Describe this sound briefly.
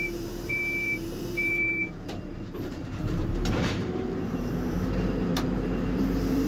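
Hidromek HMK 102S backhoe loader's diesel engine running, heard from inside the cab, its revs rising and falling several times.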